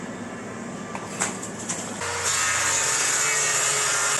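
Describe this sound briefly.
Circular saw mounted as a table saw running and ripping a narrow strip off a board.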